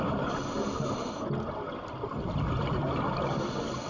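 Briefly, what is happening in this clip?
Scuba diver breathing through a regulator underwater.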